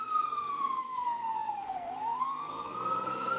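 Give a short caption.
Fire truck siren wailing.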